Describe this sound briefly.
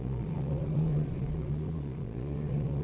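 Steady low mechanical hum, like a motor or appliance running.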